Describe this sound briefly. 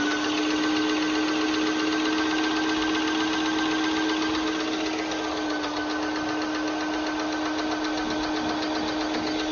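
Vonder MPA1010 airless paint sprayer's pump switched on.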